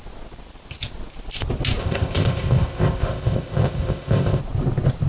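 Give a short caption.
Scattered small clicks and metal taps from ring-terminal battery cables being fitted onto a circuit breaker's terminal studs and the nuts turned down with a hand tool, with rustling of hands and cable on the work surface.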